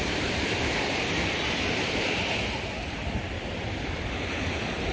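Ocean surf washing on a beach, with wind buffeting the microphone.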